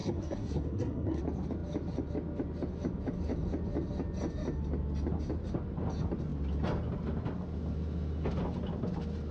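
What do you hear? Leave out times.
Volvo excavator's diesel engine running steadily under hydraulic load, with scattered sharp cracks and knocks as citrus trees are torn out and their branches and roots break.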